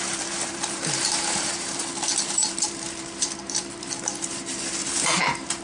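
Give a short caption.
Thin plastic shopping bag rustling and crinkling as hands dig through it, with scattered sharp clicks and clinks of small glass pieces, a few of them standing out loud.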